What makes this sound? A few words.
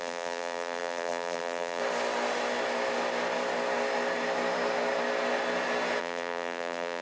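vacuum cleaner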